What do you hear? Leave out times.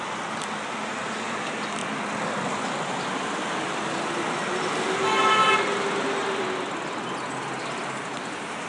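Heavy city street traffic running steadily around a moving bicycle.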